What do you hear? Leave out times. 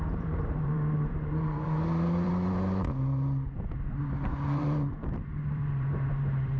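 Audi TT 8S 2.0 TFSI turbocharged four-cylinder driving at speed, heard from its exhaust under the rear bumper over road and wind noise.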